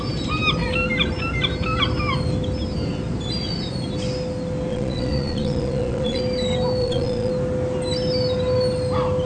East Street, Rye, UK - Street cleaning and seagulls
As a street cleaning machine passes down a nearby street, the seagulls overhead start calling.
Zoom H4n internal mics.
1 August 2016